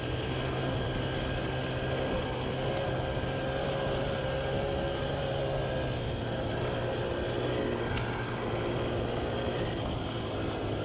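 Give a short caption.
Quad bike engine running under way, heard from on board, its pitch rising and falling as the throttle changes.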